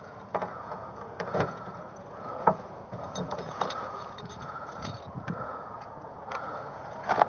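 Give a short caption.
Body-worn camera handling noise as an officer walks and works at a patrol car's trunk: rustling and jingling of his gear, with scattered sharp clicks and knocks.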